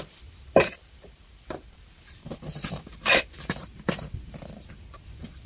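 A spatula tapping and scraping against a stainless steel mixing bowl while macaron batter is scraped out: about five short knocks and scrapes with fainter ticks between them, the loudest about three seconds in.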